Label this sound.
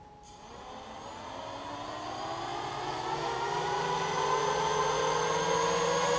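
quadcopter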